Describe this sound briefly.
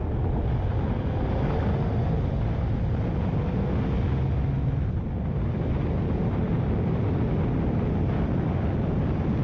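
Motorcycle ridden at road speed: a steady rush of wind noise over the microphone with the engine running underneath.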